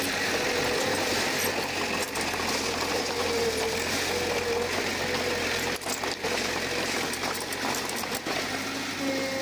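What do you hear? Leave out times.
Komatsu crawler bulldozer's diesel engine running steadily under a constant mechanical clatter, with a thin wavering whine that comes and goes.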